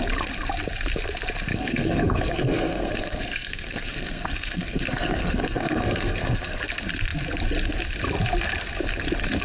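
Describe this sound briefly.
Water noise picked up by a camera underwater: uneven muffled sloshing and gurgling.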